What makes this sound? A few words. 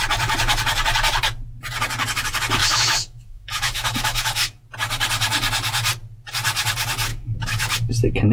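sanding stick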